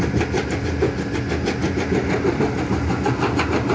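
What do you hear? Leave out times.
Kobelco excavator's diesel engine running under load while its hydraulic crusher bucket crushes stone, a steady fast clatter of rock being broken in the jaw.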